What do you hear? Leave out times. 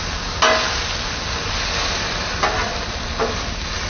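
Chunks of alligator meat sizzling in olive oil on a Blackstone steel flat-top griddle, under a steady hiss. A metal spatula scrapes and knocks against the griddle plate several times as the meat is stirred and flipped.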